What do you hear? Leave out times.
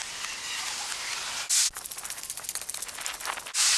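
Low hiss.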